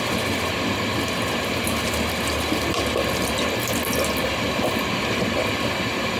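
Bathroom faucet running a thin, steady stream of water into the sink as a makeup brush is rinsed under it, faint overall. A single sharp click about two and a half seconds in, with a few small ticks soon after.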